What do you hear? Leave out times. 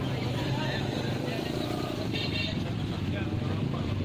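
Street traffic: a steady engine drone from passing motorcycles and cars.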